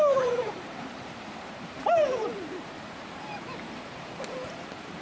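A young child's voice giving two wordless, falling cries, one at the start and one about one and a half seconds in, over the steady hush of running stream water.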